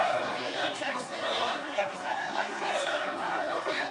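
Several spectators' voices overlapping: steady chatter and calling out with no clear words.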